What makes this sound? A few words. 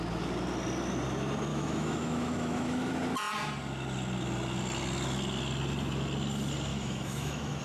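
fire truck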